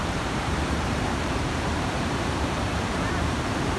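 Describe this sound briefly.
Tall waterfall plunging into a pool, with shallow rapids rushing over rocks: a loud, steady rush of water.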